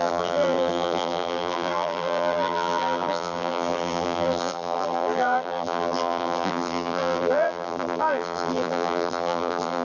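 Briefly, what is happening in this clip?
Busy sports-hall ambience of many indistinct voices, with fencers' feet stamping and thudding on a metal piste and short sharp clicks scattered through.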